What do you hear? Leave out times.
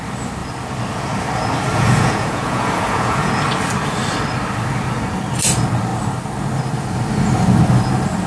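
A hand lighter being struck while a medwakh pipe is lit and smoked.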